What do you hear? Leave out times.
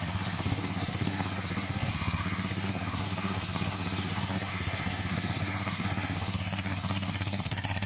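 1991 Honda Fourtrax 300 4x4 ATV's single-cylinder four-stroke engine idling steadily, heard up close.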